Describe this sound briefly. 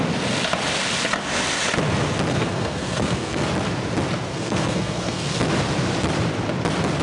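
Electrically fired display fireworks going off continuously: a dense hiss and crackle of fountains and rising shells, with sharp bangs scattered through.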